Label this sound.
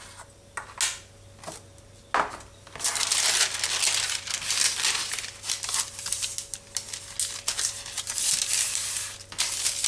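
parchment paper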